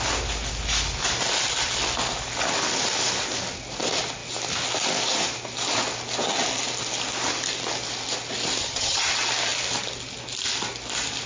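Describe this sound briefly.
Bubble wrap crinkling and rustling unevenly as it is pulled and peeled off a parcel by hand.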